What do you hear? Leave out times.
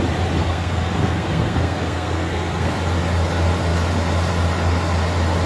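Yanmar AW82V combine harvester's diesel engine running steadily as the tracked machine backs down onto a steel barge.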